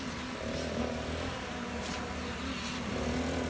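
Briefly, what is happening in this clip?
Concrete boom pump and poker vibrator running during a slab pour.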